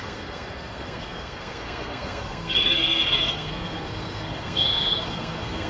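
Steady rush of heavy rain and street traffic, cut through by two short, high-pitched vehicle horn honks: a longer one about two and a half seconds in and a shorter one about two seconds later.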